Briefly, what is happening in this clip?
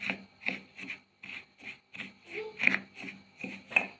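A metal spoon stirring a wet paste in a stainless steel bowl.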